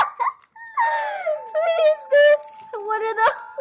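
Young girls squealing and giggling in high voices, with one long drawn-out squeal through the middle.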